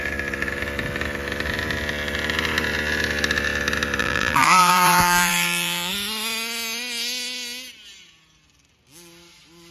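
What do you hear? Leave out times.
HPI Baja 5B RC buggy's two-stroke petrol engine, geared 19/55, revving in short throttle blips.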